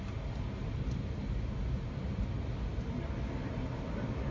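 Steady rushing noise of an Airbus A320 in flight, heard inside the cockpit: airflow and engine noise, with a few faint clicks.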